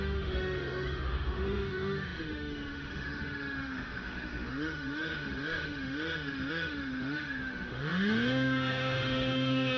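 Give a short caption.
Snowmobile engine running under way.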